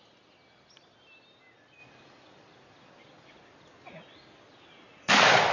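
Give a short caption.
A run of about a dozen evenly spaced turkey yelps.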